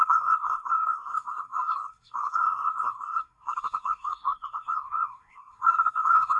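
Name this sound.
zebra dove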